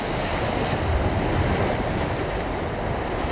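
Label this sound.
ocean waves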